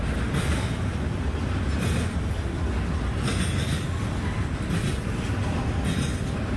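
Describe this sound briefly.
Freight train cars rolling past close by with a loud, steady low rumble. The wheels clack over rail joints, with faint wheel squeals now and then.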